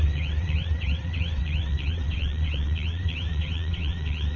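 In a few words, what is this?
bulldozer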